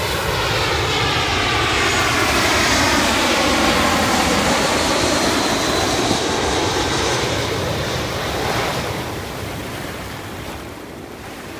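Twin-engine jet airliner flying low overhead on final approach to land, its engine noise wavering in a sweeping whine as it passes, then fading away over the last few seconds.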